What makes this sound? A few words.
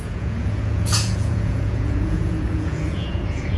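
rumble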